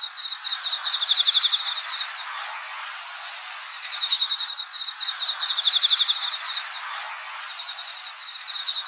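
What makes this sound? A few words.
animal call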